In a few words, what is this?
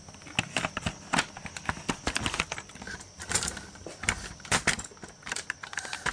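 handling noise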